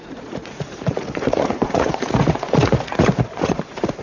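Hooves of several horses clopping on a dirt street. The hoofbeats come quick and uneven, growing louder about a second in.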